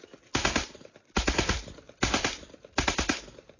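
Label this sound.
submachine gun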